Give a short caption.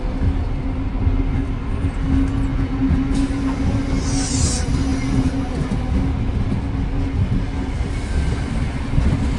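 A train running close by: a steady low rumble with a steady hum.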